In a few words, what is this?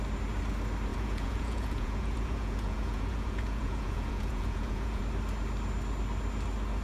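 vehicle engine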